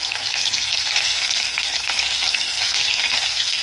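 Oil sizzling steadily with small crackles as stuffed spiny gourds (kantola) shallow-fry in a non-stick kadhai, while a steel spoon turns them over.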